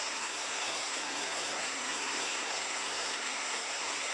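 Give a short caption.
Steady rain falling, an even hiss with no single drops or other sounds standing out.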